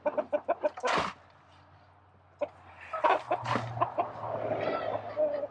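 Hens clucking in a run of short calls, with the scrape and rustle of a long-handled tool digging into old straw bedding, loudest in a sharp burst about a second in.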